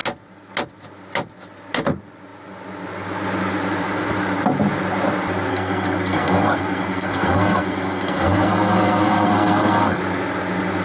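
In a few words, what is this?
lift motor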